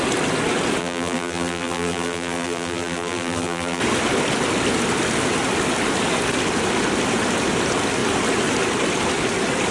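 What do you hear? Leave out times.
Shallow rocky mountain stream flowing over stones, a steady splashing of water.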